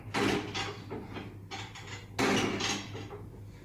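Two sharp knocks of kitchen things being handled, about two seconds apart, each trailing off in a brief clatter.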